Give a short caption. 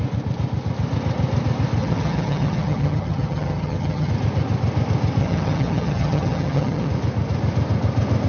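Single-cylinder diesel engine of a two-wheel walking tractor pulling a loaded trailer, running with a steady rhythmic chug.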